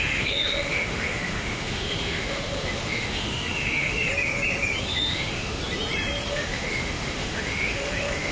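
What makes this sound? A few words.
birds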